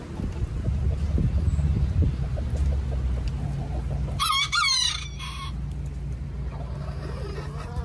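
Chickens calling: one loud, high call lasting under a second about four seconds in, then softer, lower calls near the end, over a steady low hum.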